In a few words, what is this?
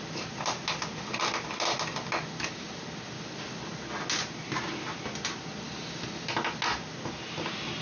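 laptop casing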